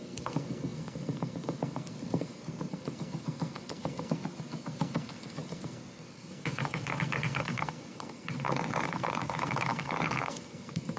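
Mechanical keyboard with overlubed JWICK black linear switches, O-rings and a POM plate being typed on: separate keystrokes at first, then two louder bursts of fast, dense typing in the second half.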